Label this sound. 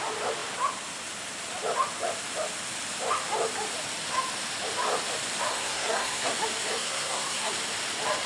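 animal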